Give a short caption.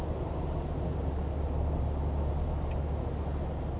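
Steady low road rumble heard inside a car cruising at highway speed, mostly tyre and road noise.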